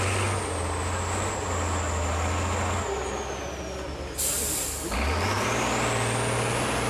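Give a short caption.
Tatra 815 trial truck's diesel engine labouring under load on a steep climb.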